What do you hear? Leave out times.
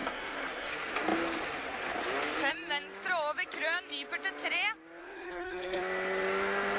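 Rally car engine heard from inside the cabin, pulling up through the revs several times as the car accelerates on a snowy stage, with spells of quickly changing revs as the driver lifts and shifts between the pulls.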